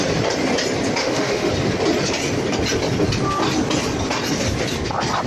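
Passenger train running along the track, heard from inside the carriage: a steady rumble with the clatter of wheels over the rails.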